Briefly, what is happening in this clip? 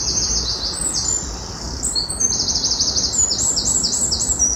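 Small songbirds singing in woodland.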